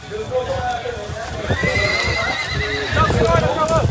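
A horse whinnies once, starting about two seconds in: a quavering call of about a second, over a murmur of voices.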